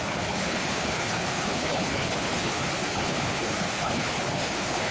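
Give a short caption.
Khe Van waterfall.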